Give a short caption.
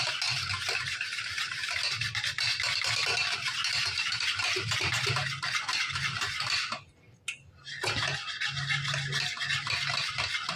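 Wire whisk beating a thick curd and gram-flour batter in a stainless steel bowl: a fast, continuous run of scraping and clicking of the wires against the metal, working out the lumps of flour.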